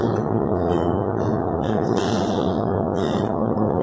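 Steady, loud background noise of a pizzeria dining room, with short hissing sounds every second or so.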